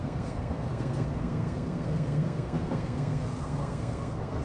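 Tobu Urban Park Line electric train running along curved track, heard from the cab: a steady low rumble with a few faint clicks.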